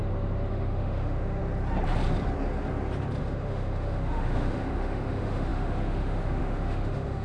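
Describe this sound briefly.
Truck engine running steadily, powering the hydraulics of an Amco Veba knuckle-boom crane while the boom is worked by remote control.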